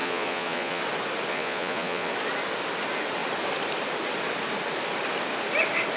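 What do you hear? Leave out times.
River rapids rushing steadily over rocks, a dense even wash of moving water.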